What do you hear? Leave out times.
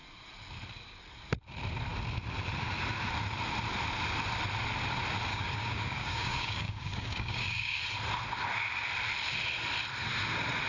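Jump plane cabin noise with knocks and rustling as skydivers shift toward the open door.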